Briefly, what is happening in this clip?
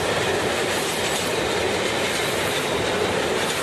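Freight train's loaded wagons rolling past close by, a steady loud rumble of wheels on rails with repeated wheel clicks over the rail joints.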